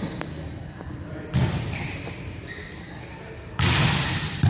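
Volleyballs being struck and bouncing off a hard court floor in a large hall: a sharp click, then several heavier smacks that echo, the loudest about three quarters of the way through.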